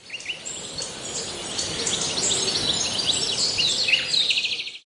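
Birds chirping and tweeting over a steady high insect hiss, a nature-ambience track. It fades in over the first second and cuts off abruptly shortly before the end.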